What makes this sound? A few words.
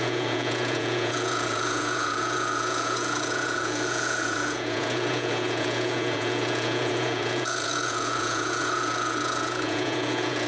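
wood lathe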